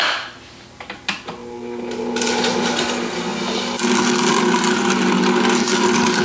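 A couple of sharp clicks as a plastic lid is pressed onto a storage container, then an electric stand mixer starts about one and a half seconds in and runs with a steady motor hum, stepping up in speed a couple of seconds later. It is creaming butter and sugar.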